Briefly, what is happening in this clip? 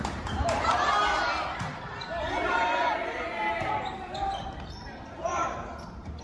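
Volleyball being bounced and struck on a hardwood gym floor.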